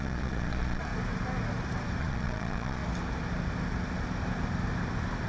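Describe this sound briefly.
An engine runs steadily with a continuous low drone, under indistinct voices.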